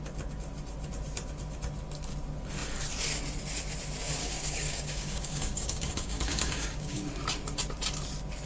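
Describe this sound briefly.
Scraping and scratching on a keyboard circuit board with a small hand tool, with irregular clicks and rubbing of hands across the board.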